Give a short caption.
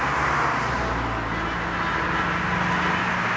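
A steady stream of cars driving past, with engine and tyre noise, and car horns tooting.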